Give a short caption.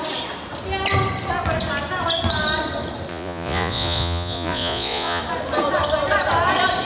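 Basketball game in a gym: the ball is bounced on the hardwood floor among short sharp court noises, with voices calling out and echoing around a large hall.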